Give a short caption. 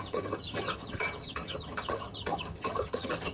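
Chickens clucking and pecking feed from a metal tray, beaks tapping on the metal in a steady scatter of light clicks.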